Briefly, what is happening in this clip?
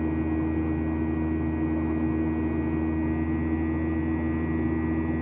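Boeing 737-900ER's CFM56-7B turbofan engines running steadily in flight, heard inside the cabin as a constant drone with a few steady humming tones over an even rush of air.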